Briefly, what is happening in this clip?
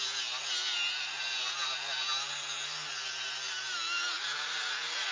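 Electric angle grinder with a wire wheel scouring rust and old paint off a steel boiler drum, with a continuous rasping scrape over the motor's whine.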